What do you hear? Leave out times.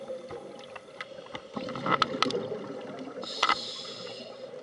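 Underwater sound picked up by a scuba diver's camera: a steady murmur of water and bubbles.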